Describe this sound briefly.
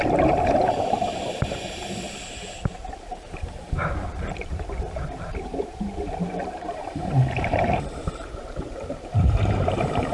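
A scuba diver breathing through a regulator underwater.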